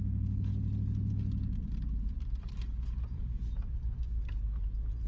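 Vehicle running, heard from inside the cab while it drives slowly over a dirt road: a low engine hum and road rumble, with scattered small rattles and clicks. The engine hum eases about two seconds in.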